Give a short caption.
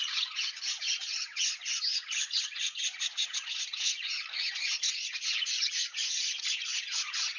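Budgerigars chattering: an unbroken stream of quick chirps, warbles and squawks.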